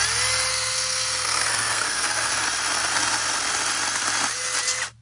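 Stonecho cordless brushless mini chainsaw with a 6-inch bar spinning up with a rising whine and cutting through a small tree trunk for about five seconds, gliding through easily. Its pitch dips and climbs once more near the end, then the motor cuts off suddenly.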